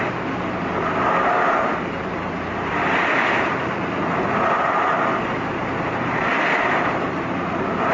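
Tank respirator (iron lung) running, its bellows pushing air in a rhythmic whoosh that swells and fades about every second and three-quarters, over a steady low hum: the machine is breathing for the patient.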